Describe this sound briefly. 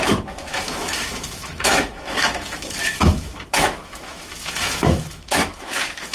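Steel shovel blade striking and scraping into stony, gravelly soil while a trench is dug.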